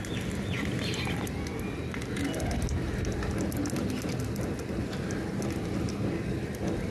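Tulsi kashayam boiling in a brass pot on a small wood-fired clay stove: a steady low bubbling with many scattered small pops and crackles. Metal tongs grip the pot to take it off the boil.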